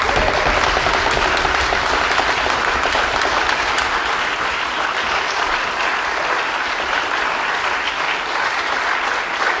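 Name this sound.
applause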